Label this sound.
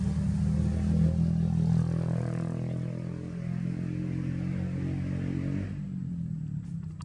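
motor vehicle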